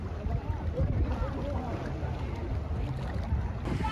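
Swimming-pool water sloshing and moving close to the microphone, an uneven low rumble, with faint voices of people around the pool behind it.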